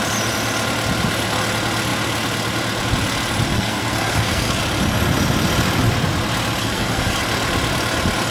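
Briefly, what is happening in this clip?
SkyTrak telehandler's diesel engine idling steadily.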